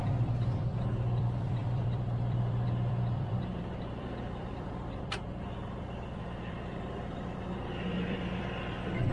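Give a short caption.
Semi truck's diesel engine running at low speed, heard from inside the cab.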